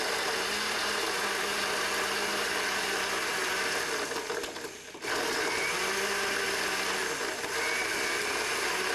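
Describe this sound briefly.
Countertop blender running, blending a frozen drink.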